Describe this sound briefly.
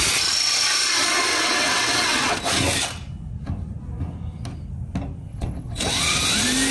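Electric drill running in three long bursts with short stops between them, its motor pitch sagging and recovering as it bites: it is cutting the openings for built-in electrical sockets in a sideboard.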